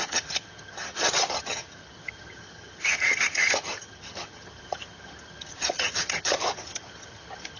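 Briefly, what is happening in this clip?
Large knife cutting a scaly fish into pieces on a wooden chopping block.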